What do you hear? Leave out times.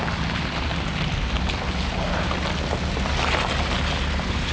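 A BMW X3 on the move: a steady low engine hum under an even rushing noise of wind and tyres.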